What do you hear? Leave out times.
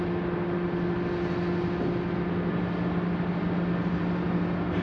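Cut-to-length steel-plate line running: a steady machine hum with two steady low tones from its electric drive motor and gear reducer.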